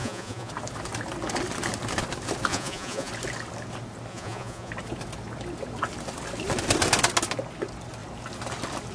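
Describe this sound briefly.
Old German Owl pigeons cooing while they bathe in a tub of water, with repeated bursts of splashing and wing-flapping in the water.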